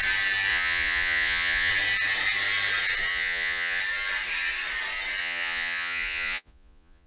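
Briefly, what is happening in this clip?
Angle grinder with a cutting disc cutting into steel box section.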